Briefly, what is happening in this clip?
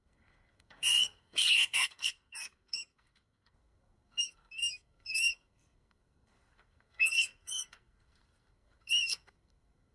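Rat squeaking.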